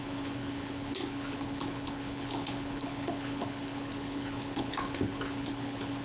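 Irregular small metallic clicks and taps of steel tweezers against the screws and plates of a Rolleiflex TLR's front as a small part is nudged into position, with one sharper click about half a second in, over a low steady hum.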